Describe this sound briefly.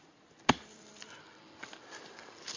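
An axe chopping down into a root buried in a dirt track.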